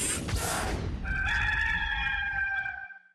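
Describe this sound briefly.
A whoosh.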